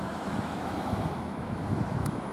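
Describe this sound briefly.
Cars passing on a road.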